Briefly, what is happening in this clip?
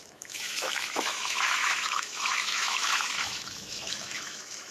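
Water poured from a plastic bucket onto loose, stony garden soil, splashing and trickling.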